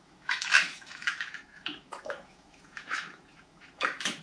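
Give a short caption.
A person taking tablets with a drink: short swishing and sloshing noises from a drinking bottle and pill box being handled, with gulps as she drinks.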